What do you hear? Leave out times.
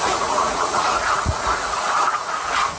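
Steady rush of air through a hose nozzle held at a golden retriever puppy. The sound swells briefly several times as the puppy opens its mouth at the nozzle and bites it.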